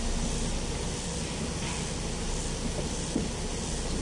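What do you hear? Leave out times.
Inside a moving truck cab.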